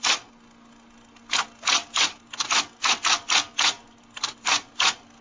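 Manual typewriter being typed on: a single key strike, then a run of uneven keystrokes at about three a second, each a sharp clack of the typebar hitting the paper.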